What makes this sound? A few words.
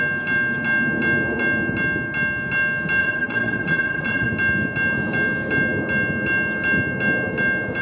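crossing bell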